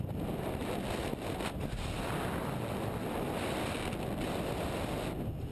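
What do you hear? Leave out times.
Wind rushing over a camera microphone in paragliding flight.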